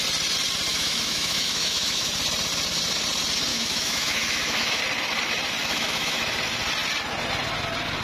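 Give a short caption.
Homemade circular saw bench ripping a log lengthwise: the big blade cuts through the wood with a dense, steady hiss over the drone of its drive motor. The cutting noise changes a few times as the wood is pushed through and repositioned.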